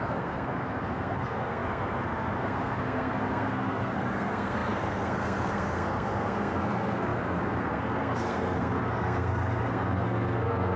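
Boeing 787 Dreamliner jet airliner on approach, its engines a steady distant rumble that grows slowly louder, with a low hum strengthening in the last few seconds.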